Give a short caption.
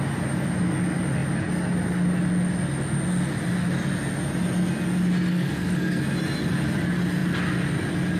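Courier-bag film blowing machine running: a steady mechanical hum with a low drone that swells and fades, under a spread of machine noise.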